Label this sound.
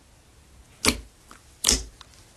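slime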